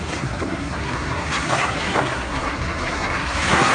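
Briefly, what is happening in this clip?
Small waves lapping on a sandy shoreline.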